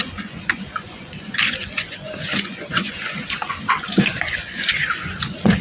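A person chewing noodles close to the microphone: small wet mouth clicks and smacks. A sharp knock comes near the end.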